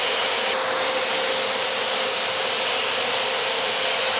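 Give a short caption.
Stihl wet and dry vacuum cleaner running steadily: a constant rush of suction air over a single steady motor hum.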